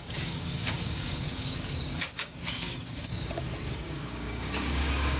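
Steady low rumble of street traffic, with a vehicle engine growing louder near the end. A few sharp clicks sound near the start and again about one and a half seconds in.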